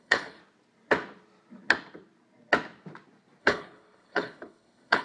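Hook blade machine stroked across a scraper's hook blade about seven times at an even pace, each stroke a short sharp scrape that fades quickly. The strokes bend the blade's edge over into a hook, a light finishing pass at the machine's top setting.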